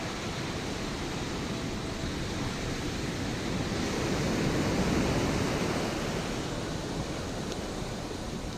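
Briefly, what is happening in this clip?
Ocean surf washing and breaking around the feet.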